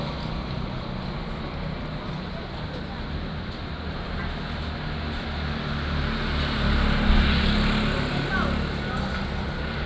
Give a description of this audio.
Walking on the road, Traffic Sound, Various shops